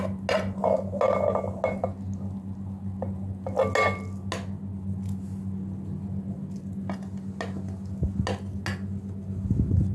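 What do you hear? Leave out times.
Scattered clinks, knocks and scrapes of a spoon and a porcelain plate against a glass bowl as grated vegetables are pushed off the plate, over a steady low hum.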